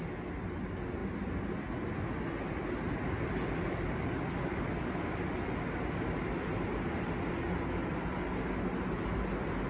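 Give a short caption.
Rubber-tyred Montreal Metro train running through a tunnel, heard from inside the car.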